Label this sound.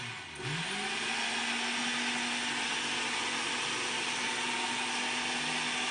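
blender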